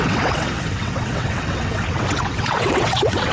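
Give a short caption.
An Asian elephant wading and splashing in a pool of rainwater.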